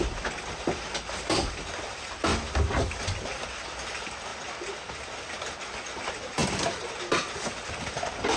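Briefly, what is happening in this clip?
Firewood being chopped with a blade: about nine sharp, irregular chops in two groups with a pause between them.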